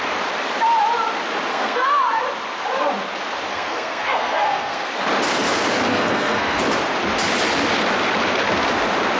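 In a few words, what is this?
rushing water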